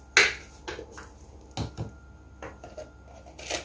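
A few sharp clicks and knocks from handling a plastic ketchup squeeze bottle and other things on a kitchen stovetop, the loudest about a third of a second in and a short cluster near the end.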